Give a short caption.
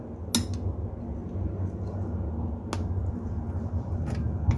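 Scattered light clicks and taps of a utensil and noodles against a metal saucepan as rice vermicelli is pushed down into the soup.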